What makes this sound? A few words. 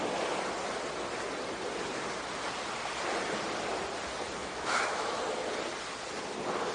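ocean waves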